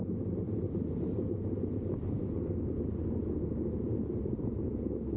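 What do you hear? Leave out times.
Wind buffeting the microphone over the steady low drone of a moving vehicle's engine.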